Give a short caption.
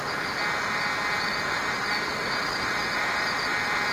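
Electric pusher motor and propeller of a Bixler foam model plane running steadily in cruise, heard from on board as an even, noisy drone with a steady whine and rushing air.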